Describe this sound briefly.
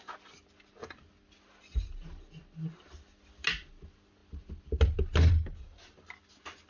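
Scattered clicks, taps and rubbing of plastic and metal parts of an old Hitachi router as its motor housing is fitted back over the armature and handled.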